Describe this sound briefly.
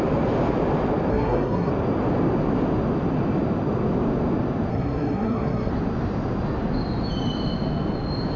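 Moscow Metro train running at a station platform.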